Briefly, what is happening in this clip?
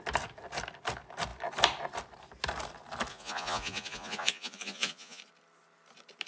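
A knife chopping pecan halves on a cutting board.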